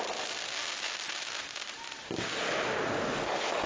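Aerial fireworks going off: a hiss of crackling sparks, then a sharp bang a little over two seconds in and several quick bangs near the end.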